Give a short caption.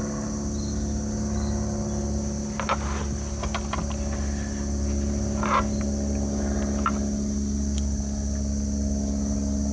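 Steady high-pitched chirring of an insect chorus in summer grass.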